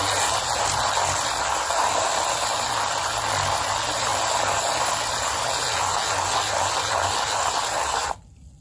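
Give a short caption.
Battery-powered IKEA handheld milk frother running steadily as its whisk whips a small amount of milk in a glass, a whirring motor with frothy splashing.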